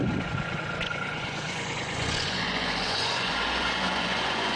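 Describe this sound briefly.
Compact tractor engine running steadily while pulling a plough through garden soil.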